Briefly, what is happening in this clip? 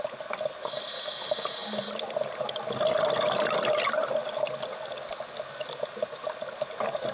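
Scuba regulator breathing underwater.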